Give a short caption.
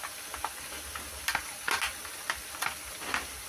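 Grated potato balls deep-frying in hot oil in a pan, a steady sizzle.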